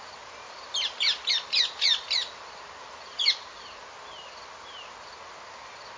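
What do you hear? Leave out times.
Rose-ringed parakeet calling.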